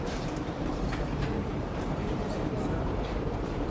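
Noisy classroom background: a steady low rumble of room noise with an indistinct murmur of voices and scattered small clicks and knocks.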